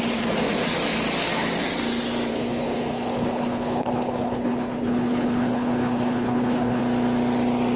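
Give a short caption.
Harbor Freight chipper shredder's small gas engine catching and revving up to a steady run.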